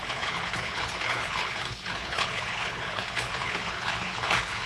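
Hario Slim hand coffee mill's ceramic conical burrs crushing whole coffee beans as the handle is cranked: a continuous gritty crunching and crackling. The grinder is set six clicks out from fully closed, a coarse setting.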